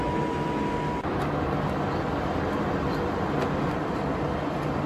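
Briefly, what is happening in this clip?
Vegetable processing line machinery running: a steady, dense mechanical noise with a low hum from the mesh-belt conveyor and its fans.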